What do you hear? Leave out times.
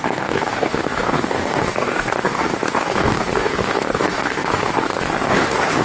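Heavy rain falling.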